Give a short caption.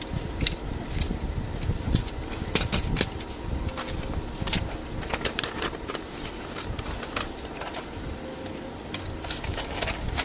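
Scattered clicks and light knocks of an HP LaserJet fuser assembly being handled as its plastic drive gear and metal frame are fitted and set down.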